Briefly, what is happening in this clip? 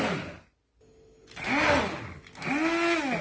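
Electric stick blender puréeing thick cooked tomato, pepper and eggplant sauce in a steel pot.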